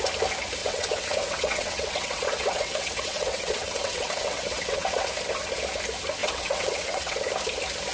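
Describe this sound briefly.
Kitchen tap running a thin, steady stream of water into a stainless steel sink, splashing onto a plate in the basin.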